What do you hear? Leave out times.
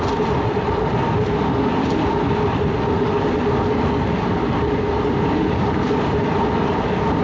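Steady road and wind noise of a Surly Bridge Club bicycle rolling downhill.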